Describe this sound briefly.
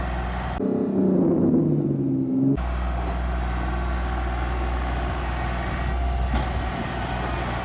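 Kubota L3901 tractor's three-cylinder diesel engine running while working a front-end loader in snow.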